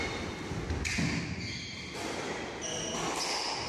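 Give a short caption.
Squash rally.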